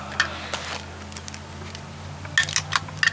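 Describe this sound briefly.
Hard plastic Beyblade launchers and parts clicking and clattering as they are handled and set down.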